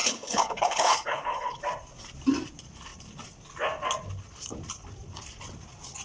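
Steel cooking pots and utensils clinking and knocking together, in a quick cluster in the first second and then a few sparser clinks.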